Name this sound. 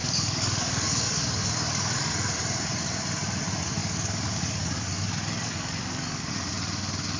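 vehicle engine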